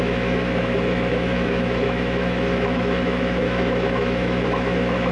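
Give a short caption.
Steady background hum with hiss, and a few faint ticks scattered through it.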